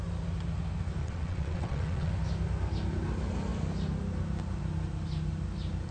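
Electric rotating display stand (bonsai turntable) running, a steady low motor hum as it slowly turns the potted tree.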